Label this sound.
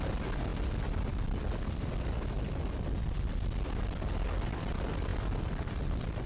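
earthquake rumble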